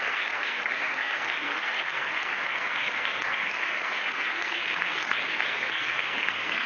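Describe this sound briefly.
Audience applauding steadily after a violin recital piece.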